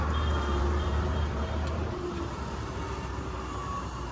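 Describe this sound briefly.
Combine harvester's diesel engine running steadily as it is driven along a road.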